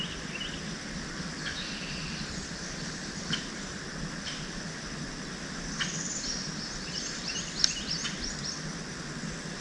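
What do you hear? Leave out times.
Birds chirping in short repeated trills and note series over a steady outdoor background hiss.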